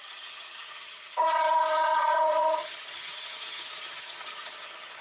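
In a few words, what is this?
model train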